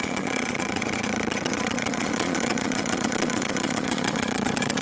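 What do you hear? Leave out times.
Vintage Sachs Dolmar 153 100cc two-stroke chainsaw engine running steadily.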